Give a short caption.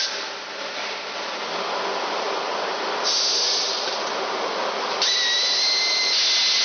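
Machine-shop noise from a robot-tended CNC gear machining cell: a steady machine drone broken by several loud hissing blasts.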